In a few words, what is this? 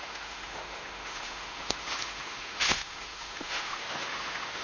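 stream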